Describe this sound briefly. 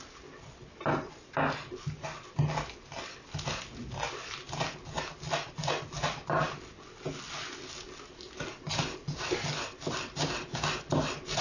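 Chef's knife chopping fresh parsley on a wooden cutting board: irregular knocks of the blade on the board, coming in quick runs of strokes with short pauses between.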